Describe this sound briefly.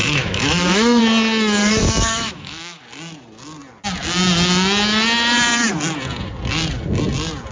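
29cc two-stroke gasoline RC boat engines running at high revs, very loud, their pitch rising and falling as the boats accelerate and pass.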